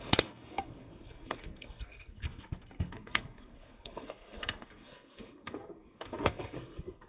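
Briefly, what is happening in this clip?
Handling noise of a graphics card being fitted to a desktop motherboard: gloved hands rustling, with scattered sharp clicks and knocks of the card and board.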